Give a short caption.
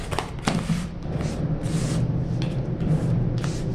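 Playing cards being dealt one at a time onto piles on a table, a quick run of light slaps and flicks.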